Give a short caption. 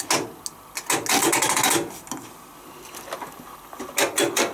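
Plastic clicks, knocks and rattles from handling a Candy C1040 front-loading washing machine's detergent drawer and controls.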